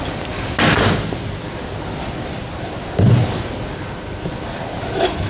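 Two sharp knocks of metal kitchen tools on a plastic cutting board, about half a second in and again about two and a half seconds later, while a sponge biscuit is cut to size with a pastry ring and knife.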